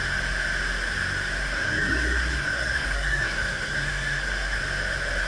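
Steady rush of water spilling through canal lock gates, with a low engine rumble running beneath it.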